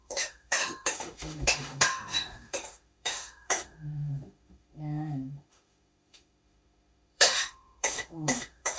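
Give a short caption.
Stainless steel mixing bowl clattering and knocking as seasoned garlic stalks are tipped out of it into a wok.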